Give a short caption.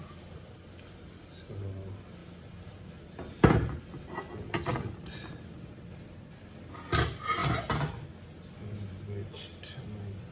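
Machined metal handbrake parts, a lever, aluminium spacers and a brass bushing, clinking and knocking against each other and the tabletop as they are handled. The taps are scattered.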